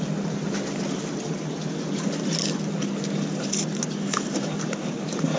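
Steady low hum under a soft outdoor noise bed, with a few small sharp clicks a little before the middle and again after it.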